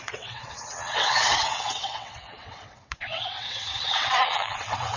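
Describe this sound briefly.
Small electric RC truck driving on asphalt.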